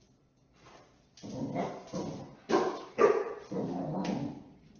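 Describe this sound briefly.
Puppy barking in play at a garbage can lid.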